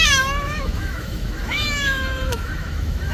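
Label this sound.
cat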